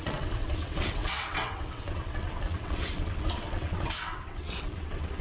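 A steady low engine rumble, like an engine idling, with a few short knocks and scrapes from a metal jerrycan being handled.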